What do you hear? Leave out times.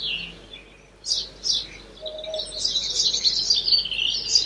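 Several birds singing, a dense run of quick, high chirps and short trills overlapping one another.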